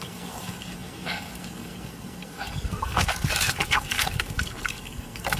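Splashing and sloshing in shallow muddy water as hands work and pull at something just under the surface, starting about two and a half seconds in as a run of irregular splashes. Before that, a steady low hum.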